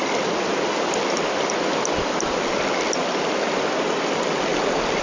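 River water running over rocky shallows, a steady rushing hiss, with a few faint, short high ticks scattered through it.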